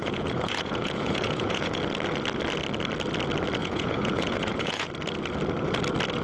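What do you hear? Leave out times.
Wind rushing and buffeting over the camera microphone, loud and steady, as from riding a bicycle fast downhill.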